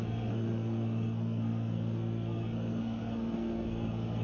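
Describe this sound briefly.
Cabin drone of a Cessna 310Q's two piston engines and propellers in flight.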